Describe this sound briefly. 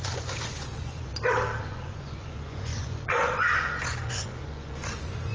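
River otters calling.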